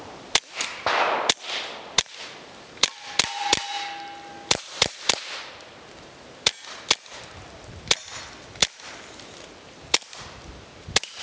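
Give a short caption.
Keltec P17 .22 LR pistol fired in quick strings of shots, each sharp crack trailing off in a short echo.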